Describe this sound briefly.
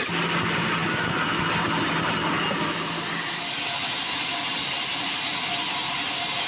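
Vertical band-saw mill running and sawing a large meranti log, a steady mechanical noise with the hiss of the blade through the wood.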